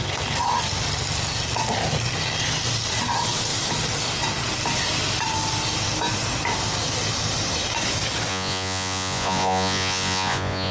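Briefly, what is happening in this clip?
Hash browns with diced onion and bell pepper sizzling in bacon and sausage grease in a small cast iron Dutch oven, with a wooden spoon scraping and knocking against the iron as they are stirred.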